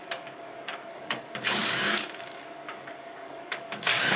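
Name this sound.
power driver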